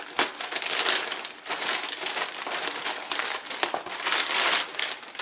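Irregular crinkling and rustling of something being handled, with small clicks scattered through it.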